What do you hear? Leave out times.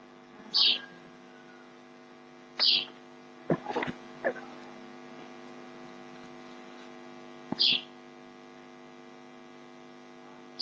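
Steady electrical mains hum.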